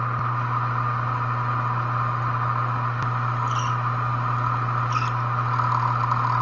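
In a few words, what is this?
lathe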